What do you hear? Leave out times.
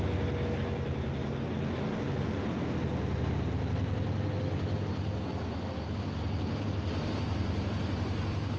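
The diesel-electric engine of an SRT Hitachi locomotive (HID 4513) runs as it pulls a train out of the station and passes close by, a loud steady low drone.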